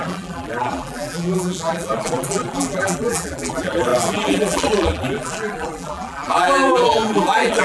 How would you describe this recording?
die eule, klarastr. 68, 45130 essen